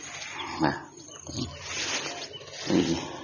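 Three short, low vocal sounds, each falling in pitch, about a second apart.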